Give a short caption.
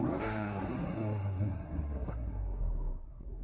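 Exhaust of a 2008 Subaru Impreza WRX's turbocharged flat-four engine.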